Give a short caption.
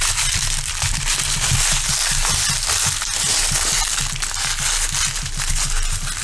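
Plastic bubble wrap crinkling and rustling as a small die-cast toy car is unwrapped by hand.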